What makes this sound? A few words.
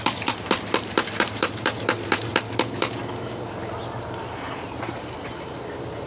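gold pan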